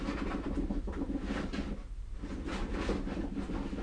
Recordings in the Garage, Malvern, Worcestershire, UK - Hedgehog
The recorder is inside the garage while the door is open expecting thunder during an overnight recording. A hedgehog enters, explores and leaves.
MixPre 6 II with 2 x Sennheiser MKH 8020s.